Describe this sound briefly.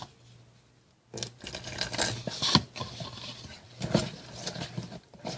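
Glitter glue and borax mixture being worked by hand into slime: spells of sticky crackling and squishing, four bouts with short pauses between.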